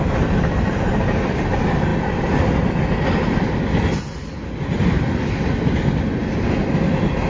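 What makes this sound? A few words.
freight train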